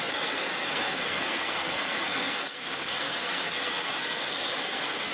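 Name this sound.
jet aircraft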